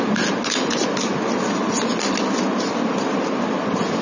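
A deck of tarot cards being shuffled and handled. Quick, crisp card snaps come through the first couple of seconds, then it goes quieter.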